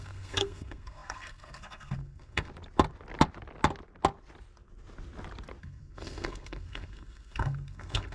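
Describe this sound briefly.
A plastic maple sap collection bag being handled on its metal holder: rustling plastic and sharp clicks and knocks.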